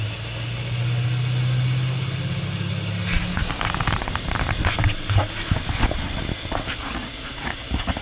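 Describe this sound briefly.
Railroad ballast regulator working on the track: a steady diesel drone with two long spells of crackling, rattling clatter of ballast stones.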